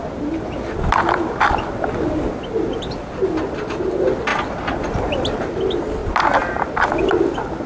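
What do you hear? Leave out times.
Small finches, goldfinches, calling and twittering in a wire-mesh aviary, with low, wavering calls repeating underneath throughout.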